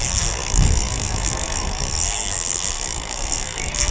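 Spinning reel's gears and drag ratcheting as line is worked against a hooked fish on a bent rod, with wind rumbling on the microphone.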